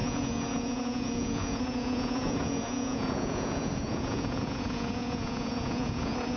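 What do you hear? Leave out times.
TBS Discovery quadcopter's brushless motors and propellers buzzing steadily, close to the onboard GoPro, the pitch wavering up and down as the throttle changes in flight.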